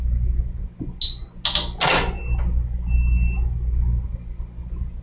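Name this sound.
camera shutter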